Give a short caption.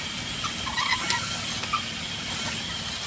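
Radio-controlled model Cat D11 bulldozer working in loose dirt.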